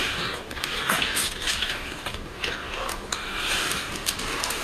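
Steamed crab shell being bitten and chewed close to the mouth: a run of sharp cracks and crunches, with sucking at the meat between them.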